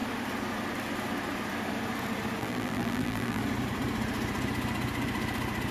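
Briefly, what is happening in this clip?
A Detroit Diesel DD13 inline-six truck diesel is started on a test stand.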